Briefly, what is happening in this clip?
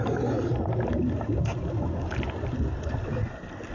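Underwater sound around a diver: bubbling and gurgling of air and water.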